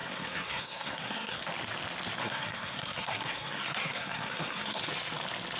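Spicy mackerel-and-radish braise bubbling and sizzling in a frying pan, stirred with a wooden spatula that knocks against the pan twice, about three and a half and four and a half seconds in.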